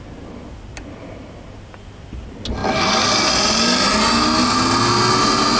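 A few faint clicks, then about two and a half seconds in the rewound armature of an IE1022 electric drill motor starts up in a test rig. It spins up with a rising whine, then runs steadily with a whine and a hiss from the brushes.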